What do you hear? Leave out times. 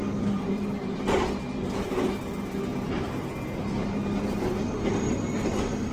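ADL Enviro 200 single-deck bus heard from inside the saloon, its engine and unusually loud Voith automatic gearbox whining.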